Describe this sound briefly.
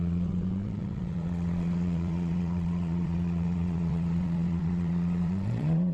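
Lamborghini Aventador V12 engines idling steadily.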